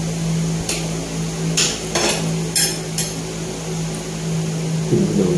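Eating utensils clinking against a plate: about five short, sharp clinks in the first half, over a steady low hum.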